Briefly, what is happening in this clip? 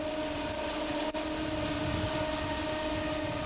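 EMD GF6C electric locomotive running: a steady whine of several held tones over the noise of wheels on rail, with scattered clicks.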